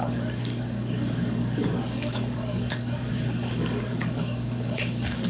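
A grapefruit being peeled by hand with the fingernails and eaten: a sharp snap of peel right at the start, then a few faint, wet, separate clicks. A steady low hum runs underneath.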